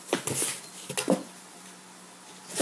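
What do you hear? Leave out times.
Kittens playing at a cardboard box: a few short scuffs and knocks of paws and bodies against the cardboard.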